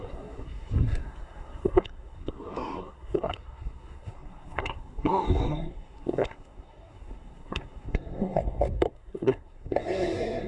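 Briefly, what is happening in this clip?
Close-miked gulping and swallowing as a drink is downed in long draughts from a plastic jar: repeated throat gulps with many sharp, wet mouth and throat clicks.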